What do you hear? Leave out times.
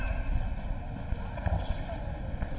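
Footsteps on stone paving with a low, uneven rumble of wind on the microphone, and passers-by talking faintly in the distance.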